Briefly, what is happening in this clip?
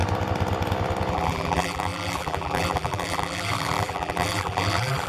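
Two-stroke chainsaw running, its engine pitch rising and falling again and again as the throttle is worked.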